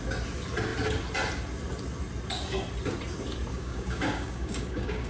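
People chewing and eating at a dinner table, with scattered small clicks and taps of a fork and plates.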